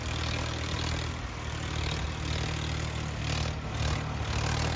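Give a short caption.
Swaraj 963 FE tractor's three-cylinder diesel engine running steadily under load while pulling a two-bottom reversible mouldboard plough through soil.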